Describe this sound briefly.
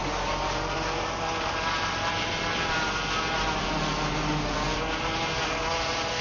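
New Holland TN70DA tractor running under load, driving a Sip Vihar 40 one-row corn chopper through its PTO as it cuts standing corn and blows the chopped silage into the trailer.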